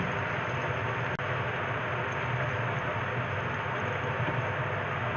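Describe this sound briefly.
Battered daikon radish sticks deep-frying in hot oil in a pan: a steady, even sizzle, with a low hum underneath.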